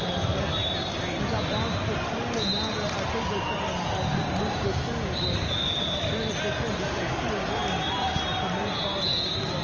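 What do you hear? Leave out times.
The steady din of a busy indoor volleyball tournament hall: many voices talking and calling out, volleyballs being hit and bouncing on hardwood courts, and short high sneaker squeaks, all echoing in the large hall.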